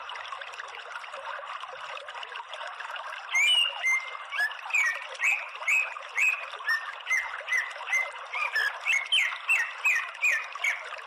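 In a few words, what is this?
leafbird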